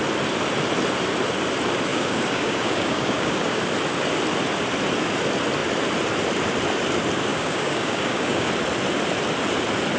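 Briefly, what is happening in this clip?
Fast mountain river rushing over rocks in rapids: a loud, steady roar of white water.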